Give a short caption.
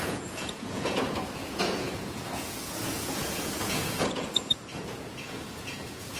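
Nandun LR-AT600 clear book (display book) automatic production line running: steady mechanical noise.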